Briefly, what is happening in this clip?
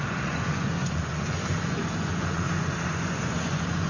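Steady engine and tyre noise heard from inside a moving vehicle on an unpaved dirt road, with a constant low drone.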